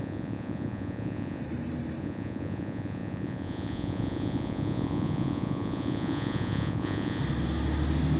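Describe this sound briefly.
KiHa 40 diesel railcar pulling away, heard from inside the car: the diesel engine works harder and grows louder as the car gathers speed, with a whine that climbs in pitch several times over.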